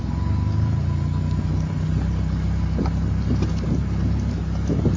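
Car engine running with a steady low hum as the car drives along, heard from inside the cabin. From about three seconds in, short irregular knocks and rattles join the hum.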